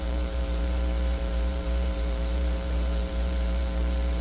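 Steady electrical mains hum: a low, constant drone with a ladder of steady overtones that does not change.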